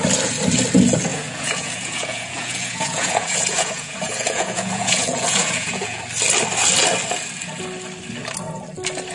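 Tap water running into a plastic colander bowl of mung beans while a whisk stirs them, with the beans rattling and small clicks against the bowl.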